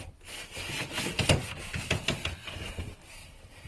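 Handling noise: scattered light clicks and knocks with some rubbing, as plastic toy parts are moved by hand.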